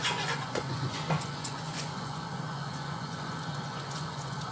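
Steel pot of water with cauliflower florets heating on a gas stove: a low steady hum, with a few light knocks in the first second and a half as the florets are stirred in the pot.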